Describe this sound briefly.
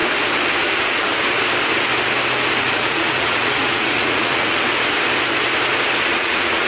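Steady mechanical din of shoelace braiding machines running.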